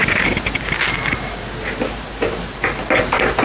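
Screwdriver working the screws on an analogue multimeter's plastic back case, with scattered faint clicks and scrapes of the tool and the case being handled, and a few sharper clicks about three seconds in.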